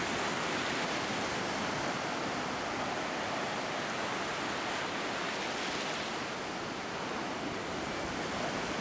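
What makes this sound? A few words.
ocean surf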